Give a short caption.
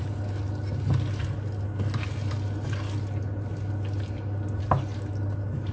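Mixed vegetables stirred into a pan of simmering tomato stew with a wooden spoon: soft stirring and scraping.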